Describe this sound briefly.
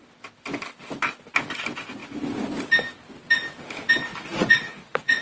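Handling noise.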